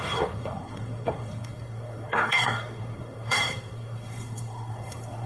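Ceramic plates and bowls knocking and clinking on a tabletop as they are handled: a few sharp clinks with a short ring, the loudest three coming close together between about two and three and a half seconds in. A faint low steady hum runs underneath.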